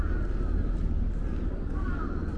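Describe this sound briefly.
Crows cawing.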